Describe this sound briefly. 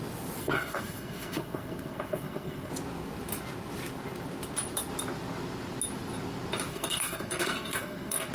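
Steel bolts and socket tools clinking as they are handled on a wooden workbench and set into a motorcycle wheel hub. Scattered metallic clicks.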